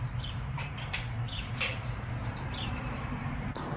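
Outdoor background: a steady low hum with scattered short, faint chirps and clicks.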